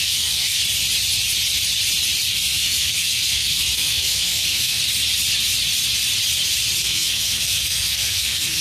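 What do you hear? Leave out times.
Dense, steady chorus of a large flock of birds chattering together in the treetops as they gather to roost at dusk, with a low rumble underneath.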